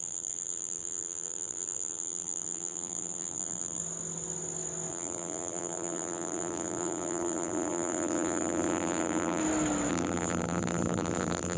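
A steady, high-pitched insect drone, with a vehicle engine approaching and growing louder through the second half, its note falling gradually before the noise swells near the end.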